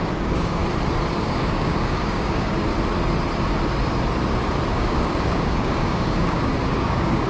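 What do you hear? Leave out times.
Bus traffic: buses' engines running, a low hum under a constant hiss.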